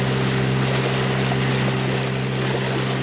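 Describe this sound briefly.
Boat motor running at a steady, unchanging pitch over a steady hiss.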